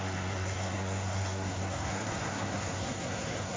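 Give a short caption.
Kubota rice combine harvester at work, its diesel engine running with a steady low hum under the broad noise of its cutting and threshing machinery as it harvests standing rice.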